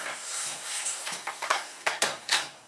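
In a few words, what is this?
handling noise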